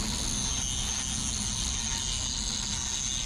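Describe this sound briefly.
Steady machine noise: a constant high hiss over a low rumble.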